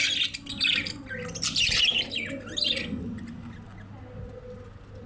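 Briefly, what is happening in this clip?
A flock of budgerigars chattering: a dense stream of high, rapid chirps that comes in bursts with short pauses between them.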